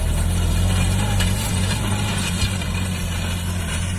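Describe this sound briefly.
John Deere 5093E tractor's diesel engine running steadily under load as it pulls a seed drill, with some rattling; it grows a little fainter as the tractor moves away.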